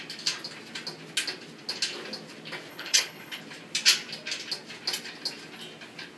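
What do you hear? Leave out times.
Small metal screws and an Allen key clinking and rattling against a steel shelf tray as a hand picks through them, in irregular sharp clicks.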